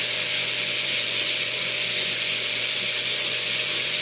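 Vacuum pump of a Eurostar 70x70 thermoformer running steadily, pulling vacuum under the plastic sheet during the vacuum stage of a forming cycle. A constant low hum sits under an even hiss.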